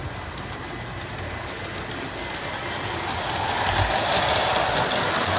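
Large-scale (G-scale) model train, a small Bachmann Davenport locomotive pulling Jackson Sharp passenger coaches, rolling along the track toward the microphone. It grows louder over the last few seconds, with light clicks from the wheels on the rails. The coaches' wheel contacts have been freshly oiled, so there is no squeaking.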